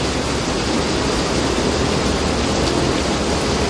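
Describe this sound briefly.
Steady rushing noise of heavy rain falling on fast-flowing muddy floodwater, with no break or change throughout.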